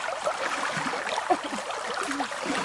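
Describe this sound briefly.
Shallow stream water running and trickling, with soft water movement as people wade through it.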